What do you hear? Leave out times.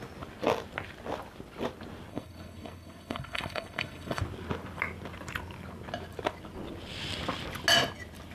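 Close-up chewing and biting of a mouthful of rice and fried pork chop, with scattered clicks of a fork and serving spoon against plates and a ceramic bowl.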